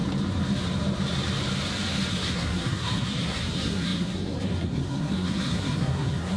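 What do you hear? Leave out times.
Dust extractor running as its hose sucks wood shavings out from inside a planer-thicknesser: a steady, loud drone with a hiss.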